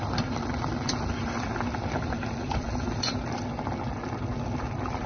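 Cornish hen pieces cooking in liquid in a saucepan, with a steady bubbling. Wooden chopsticks stirring them knock sharply against the pot a couple of times, about one and three seconds in.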